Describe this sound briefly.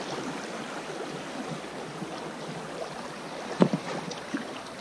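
Fast river current rippling and splashing around an inflatable boat as it runs through broken water, with sharp splashes against the hull.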